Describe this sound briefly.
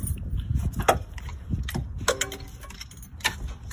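Scattered light clicks and clinks of hand tools and parts being handled under the hood, over a low rumble.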